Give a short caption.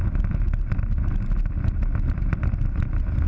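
Polaris 900 side-by-side driving steadily along a gravel dirt track: engine and drive noise with an unchanging low rumble.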